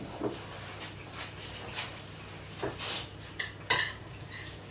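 Metal spoon clinking and scraping against a white ceramic dish while risotto is stirred, with a few short clinks and one sharper, ringing clink about four seconds in.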